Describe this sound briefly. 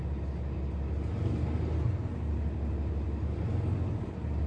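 Interior of a New Flyer Xcelsior XD40 diesel bus under way.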